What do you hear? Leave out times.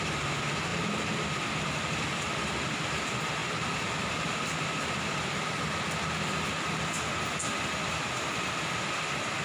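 Steady rush of heavy rain over a city, mixed with the low hum of traffic below.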